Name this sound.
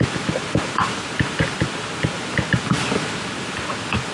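stylus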